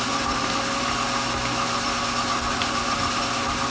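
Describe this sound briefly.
Strauch Mad Batt'r electric drum carder running steadily at its maximum speed, an even motor hum.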